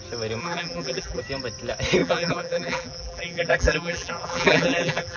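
Conversational speech, with crickets chirring steadily at a high pitch behind it.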